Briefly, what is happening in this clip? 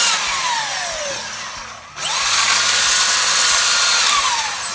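Electric belt sander running against weathered painted wood, knocking off chipped paint before repainting.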